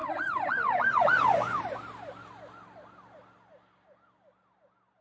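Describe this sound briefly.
A siren yelping.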